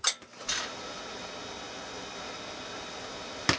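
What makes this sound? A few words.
soccer ball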